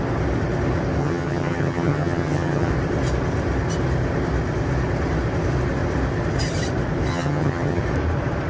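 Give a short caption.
Diesel shunting locomotive running steadily along the line, heard from aboard: a constant engine and track rumble, with a few brief sharp high sounds now and then.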